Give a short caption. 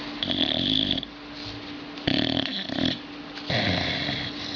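A sleeping boxer dog snoring loudly.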